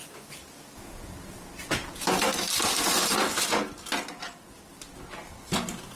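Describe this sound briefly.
Kitchen handling noises.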